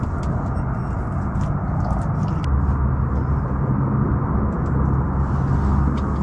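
Steady low rumbling hum that grows louder about two and a half seconds in, with scattered faint light clicks.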